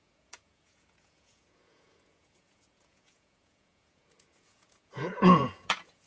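Light clicks and ticks of metal lens parts being handled, with one sharp click a bit under half a second in. Near the end comes a short, louder vocal sound from the person, like a throat clear or a sigh, then another sharp click.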